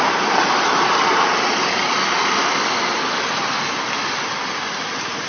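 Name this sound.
ambient noise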